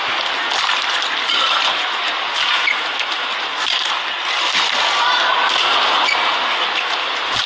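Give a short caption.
Badminton rally.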